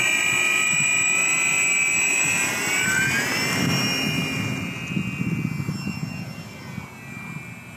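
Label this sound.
RC plane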